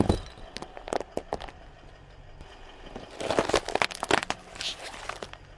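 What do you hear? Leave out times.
A car tyre rolling over and crushing small brittle objects: several separate bursts of crackling and crunching.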